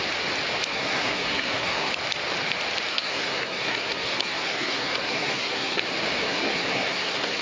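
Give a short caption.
Whitewater of a river standing wave, a steady rushing roar of churning water.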